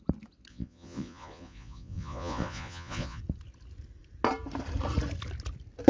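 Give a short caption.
Hands sloshing and splashing through shallow muddy water while digging in the mud, in two longer stretches.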